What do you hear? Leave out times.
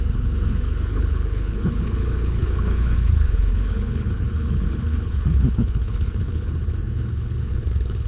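Stels Guepard 850 ATV engine running while riding off-road, its level rising and easing with the throttle, with some clatter over rough ground.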